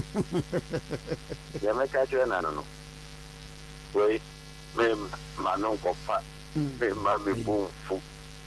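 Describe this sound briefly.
A man talking in short phrases over a steady electrical mains hum that runs under the whole stretch.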